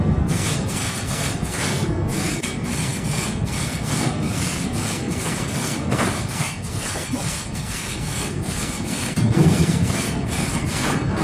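Rhythmic scraping strokes against a sawn red hardwood slab, about three a second, starting about half a second in, over a low background rumble.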